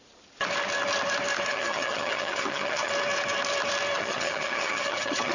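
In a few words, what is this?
wood chipper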